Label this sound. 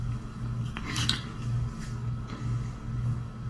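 handling noise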